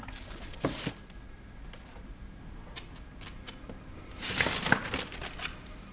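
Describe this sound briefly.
Handling noises in a small quiet room.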